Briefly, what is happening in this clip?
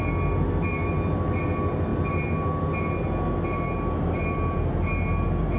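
Passenger cars of a train hauled by a B&O GP30 diesel rolling slowly past: a steady low rumble of wheels and running gear with a steady wheel squeal. Over it, a ringing tone repeats in an even beat.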